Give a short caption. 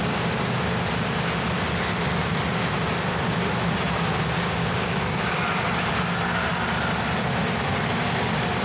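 Race car engines running and revving on the circuit, their pitch rising and falling with throttle and gear changes.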